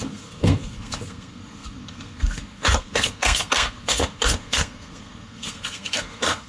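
Tarot cards being shuffled by hand. There is a single knock about half a second in, then two runs of quick card snaps, about four a second.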